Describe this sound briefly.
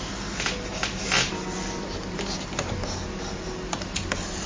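Scattered computer keyboard clicks and light scratching, over a steady low hum.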